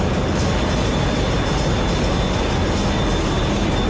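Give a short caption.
Loud, steady machinery noise inside a container ship's engine room, with a faint high whine running through it.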